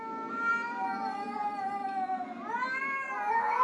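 A cat yowling in long, drawn-out, wavering calls. One call falls slowly, then a second rises higher about three seconds in. This is the warning yowl of a cat facing off another cat nose to nose.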